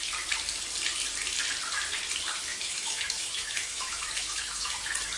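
Water pouring in a steady thin stream from a small toy bucket, splashing into a shallow miniature pond. The pouring begins suddenly.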